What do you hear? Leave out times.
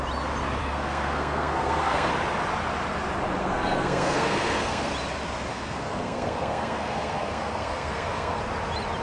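Steady city traffic noise.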